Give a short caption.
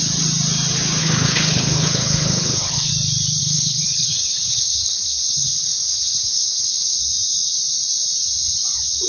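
Steady high-pitched drone of insects in the forest.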